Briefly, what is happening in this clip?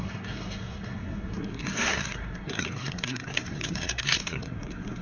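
Clear plastic film packets of wooden spoons crinkling and crackling as they are handled, over the steady hum of a running automatic cutlery packing machine.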